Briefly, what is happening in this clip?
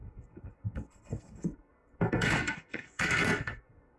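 A spoon handling grated soap in a glass bowl: a few light clicks.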